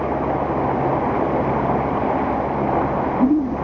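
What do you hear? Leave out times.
Small motorboat under way, its outboard engine running steadily with water rushing and splashing along the hull.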